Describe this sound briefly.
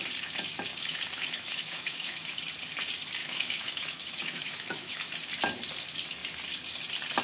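Cornstarch-coated chicken fillet pieces deep-frying in hot oil in a wok: a steady crackling sizzle. A few sharp knocks come from the spatula against the wok as the pieces are turned.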